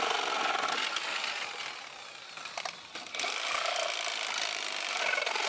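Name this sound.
reciprocating saw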